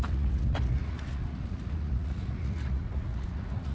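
Footsteps of a person walking with two dogs on a wet paved path: a few light steps in the first second over a low, uneven rumble of wind on the microphone.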